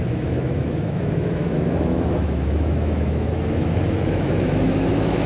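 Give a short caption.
A motorcycle engine running in slow, dense road traffic.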